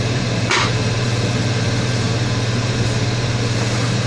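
A single sharp click or tap, the loudest sound, about a second in, over a steady low hum.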